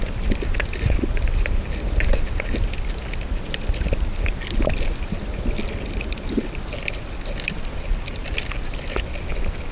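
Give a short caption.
Underwater water noise picked up by a submerged camera.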